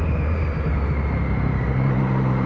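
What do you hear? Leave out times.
Motorcycle engine running at cruising speed, heard from the rider's position with wind rush over the microphone.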